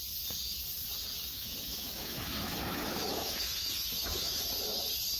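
Steady high-pitched drone of an insect chorus in summer woodland, with low rumble beneath and a few faint clicks.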